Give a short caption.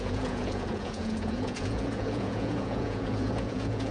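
Off-road vehicle engine running steadily at low revs, a constant low hum whose pitch wavers only slightly.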